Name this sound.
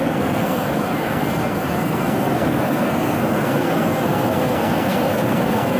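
propane burner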